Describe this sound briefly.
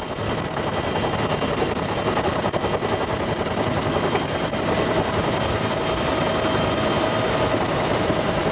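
Military helicopter running steadily: a rapid, dense rotor beat with a constant high turbine whine, at close range.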